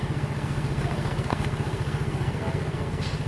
碧雲寺, Hsiao Liouciou Island - In the square
In the square in front of the temple, Traffic Sound
Zoom H2n MS+XY
1 November 2014, 14:47